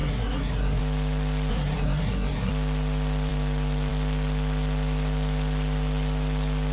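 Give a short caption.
Steady electrical mains hum, a low buzz with many overtones that does not change at all.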